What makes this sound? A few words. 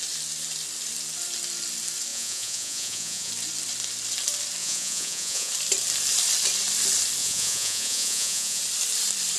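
frying food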